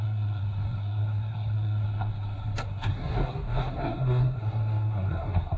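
Turbocharged Toyota 2JZ straight-six in an S15 Silvia drift car idling steadily, heard from inside the cabin. About two and a half seconds in come a couple of sharp clicks, and the engine note then starts to waver as the car moves off.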